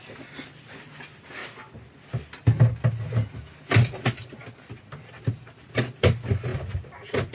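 Things being handled and moved about inside a clothes closet: scattered knocks and thumps with rustling between them. The loudest knock comes a little past the middle.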